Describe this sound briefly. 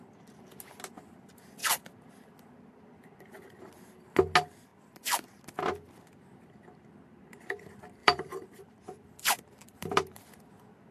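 Blue masking tape being torn, peeled and pressed onto a car filter's metal canister: a dozen or so brief rips and crackles at uneven intervals.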